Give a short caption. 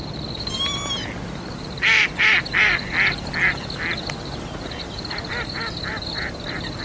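Grey-capped greenfinch calls: short runs of rapid notes.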